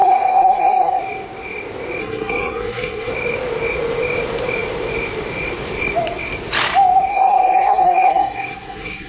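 Night ambience of crickets chirping in a steady pulsing rhythm, a few chirps a second. A long wavering hoot, opened by a short note, sounds twice about seven seconds apart, and a single sharp crack comes just before the second one.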